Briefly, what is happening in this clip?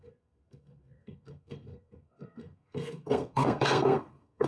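Metal parts and a screwdriver being handled on a workbench.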